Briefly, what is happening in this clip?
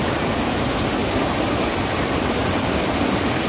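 Rushing water of a mountain waterfall and stream in a rocky gorge, a steady full hiss.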